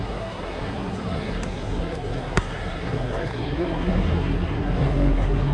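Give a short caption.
Wind and rolling road noise on the microphone while moving along a street.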